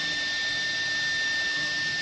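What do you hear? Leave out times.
Independent double-head CNC wood router's 3 kW water-cooled spindles running as the bits carve a pattern into an MDF panel: a steady high whine over cutting noise, with fainter lower tones that come and go as the heads move.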